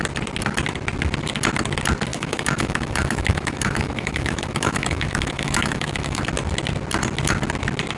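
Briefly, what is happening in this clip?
Continuous fast typing on a GMMK Pro mechanical keyboard fitted with Everglide Aqua King linear switches: a dense, unbroken stream of keystrokes.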